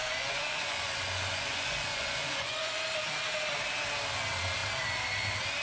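Milwaukee battery-powered chainsaw cutting through a log, its motor whine and chain running steadily under load with the pitch wavering slightly as the bar bites into the wood.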